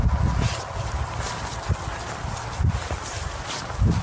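Footsteps on grass heard as dull low thuds: a few at the start, then single ones about two and about three seconds in.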